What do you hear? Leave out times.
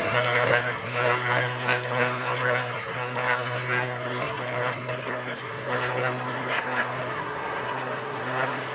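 Hawker Hurricane's Rolls-Royce Merlin V12 engine and propeller droning steadily as the fighter flies a display pass overhead.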